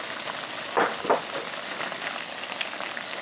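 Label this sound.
boiling pot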